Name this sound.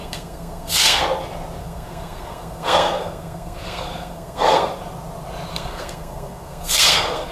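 breathing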